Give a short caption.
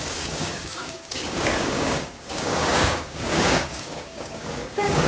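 A plastic-wrapped suitcase being slid out of a large cardboard box: cardboard and plastic wrap scraping and rustling against each other in a few long swells.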